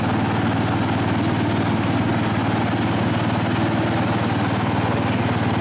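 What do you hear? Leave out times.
International Harvester Cub Cadet garden tractor's engine running steadily at an even speed.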